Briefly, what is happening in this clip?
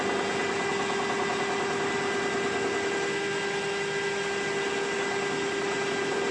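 Metal lathe running with a steady hum, its spindle turning an axle bearing blank while the tool rounds off the blank's end.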